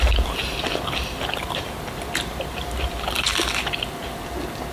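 Close-up mouth sounds of a person biting and chewing a breadcrumb-coated, deep-fried Korean mozzarella corn dog: soft crunches and wet chewing, with a louder crunch about three and a half seconds in.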